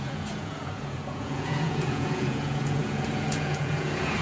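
Cumin seeds sizzling in hot mustard oil in a small aluminium pan, a soft hiss with a few light crackles that grows slightly louder, over a steady low hum.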